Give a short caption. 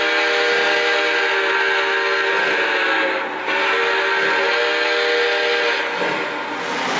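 Multi-chime steam whistle from an O-gauge model steam locomotive's onboard sound system, several notes sounding together as a chord. It sounds three long blasts.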